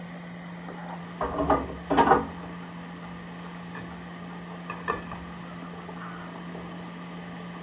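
Mixed vegetables cooking on high heat in a stainless steel pot, a faint sizzle under a steady low hum. A short burst of clattering knocks comes about one and a half seconds in, and a couple of smaller knocks about four and a half seconds in.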